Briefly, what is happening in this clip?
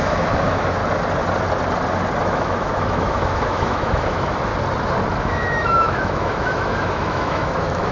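Scania 94D.220 truck's five-cylinder diesel engine idling steadily.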